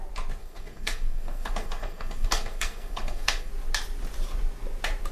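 Plastic buttons on a telephone handset being pressed to dial a number: a quick, irregular series of sharp clicks, about fifteen of them, with no dial tones.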